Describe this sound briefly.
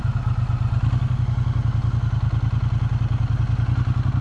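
A 2023 Triumph Bonneville T100's 900 cc parallel-twin engine running steadily at an even speed, with a regular pulsing exhaust note.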